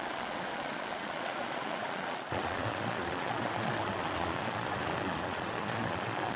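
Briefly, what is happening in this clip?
River water rushing over and between rocks in shallow rapids, a steady rushing noise.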